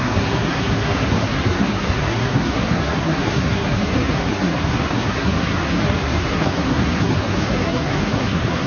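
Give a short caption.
Steady roar of the Mekong's white water pouring over the Khone Phapheng falls and rapids: a dense, even rush with no rhythm.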